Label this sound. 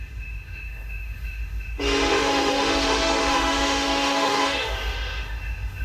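train horn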